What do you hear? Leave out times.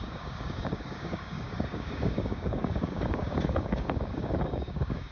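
Claas Jaguar forage harvester and tractors running steadily while chopping grass, a continuous machine drone with a high whine, with wind buffeting the microphone.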